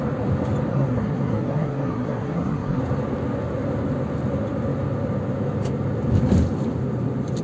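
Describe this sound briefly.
Steady road noise of a car being driven: engine and tyre rumble.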